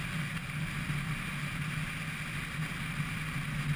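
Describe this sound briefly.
Car cruising at a steady speed, heard from a camera mounted on its roof: an even engine drone mixed with road and wind noise.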